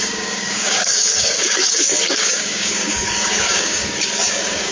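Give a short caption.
Water splashing and rushing around a small radio-controlled boat running on a creek, with many small splashes through it.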